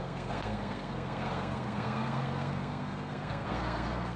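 A Mercedes Unimog's engine running as the truck pulls away and drives off, a steady low hum that fades near the end.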